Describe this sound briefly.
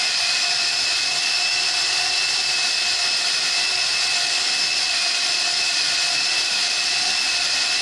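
SDS rotary hammer driving a dry core bit into a wall, running continuously under load with a steady, unchanging high whine.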